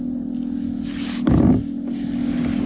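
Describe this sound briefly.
Hook and fish handling on a kayak while a small fish is unhooked.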